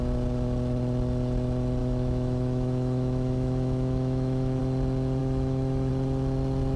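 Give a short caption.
Yamaha FZ-09's three-cylinder engine pulling steadily at road speed, its note climbing slowly as the bike gains speed in one gear.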